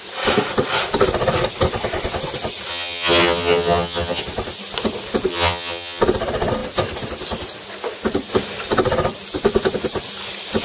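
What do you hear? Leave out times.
Scattered knocks and clatter of wood and tools being handled on a table saw top.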